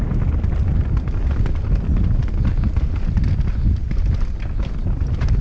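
Downhill mountain bike running fast over a rough dirt trail: a steady wind rumble on the helmet-camera microphone, broken by many quick clicks and rattles from the bike and tyres over roots and stones.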